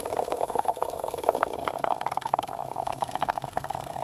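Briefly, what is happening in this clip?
Several Hexbug robot bugs buzzing and rattling as they scuttle across the plastic floor of a storage tub and bump into wooden blocks, a dense fast clicking that swells and fades.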